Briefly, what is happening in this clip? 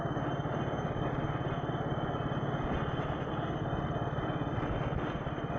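Motorcycle engine running steadily while riding along at low speed.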